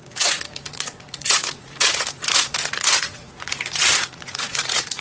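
Plastic packaging bag crinkling as it is pulled open by hand, in a series of sharp crackles, the loudest about half a second in and again about four seconds in.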